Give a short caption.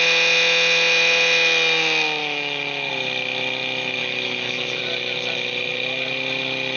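Portable fire pump engine running at a steady idle.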